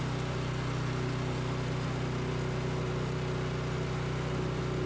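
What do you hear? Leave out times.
John Deere TRS 24 snowblower's small four-stroke engine running steadily, close by and loud.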